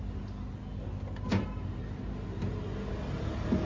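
Fingers handling and picking tape off the clear plastic lid of a mini aquarium, with one sharp tap about one and a half seconds in and a lighter one near the end, over a steady low hum.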